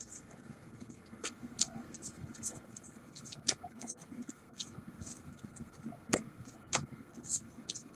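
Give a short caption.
Stack of baseball trading cards being flipped through by hand: a run of quick, irregular soft clicks as each card is slid off the stack, a few louder snaps among them, over a low steady hum.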